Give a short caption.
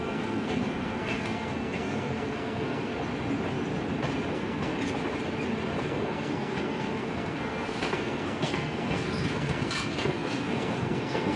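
Two Indian Railways passenger trains running side by side: a steady rumble and clickety-clack of wheels over rail joints, with the drone of the overtaking LHB train's diesel generator car running alongside.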